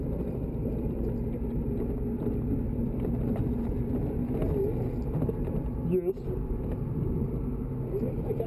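LMTV military truck's diesel engine running steadily while the truck drives over dirt, a constant low drone mixed with road and rattle noise heard from inside the cab. A few brief words cut in about five and a half seconds in and near the end.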